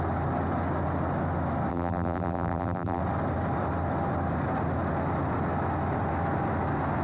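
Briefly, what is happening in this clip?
Swaraj combine harvester's engine and threshing machinery running steadily and loud, heard close up while it cuts ripe rice.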